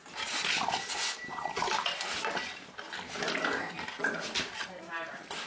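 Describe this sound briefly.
English bulldog puppy and its mother play-fighting.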